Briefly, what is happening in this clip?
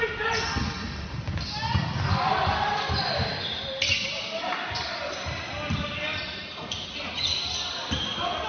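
Live sound of a basketball game on a hardwood court: the ball bouncing and players moving, with scattered shouting voices, echoing in a large gym.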